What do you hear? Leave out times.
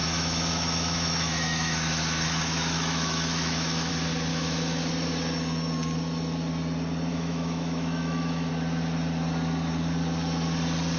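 Kubota BX1870 sub-compact tractor's three-cylinder diesel engine running at a steady speed close by.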